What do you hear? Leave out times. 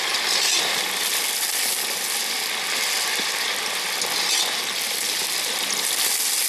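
Food sizzling as it fries, a dense steady hiss broken by a couple of sharp clicks.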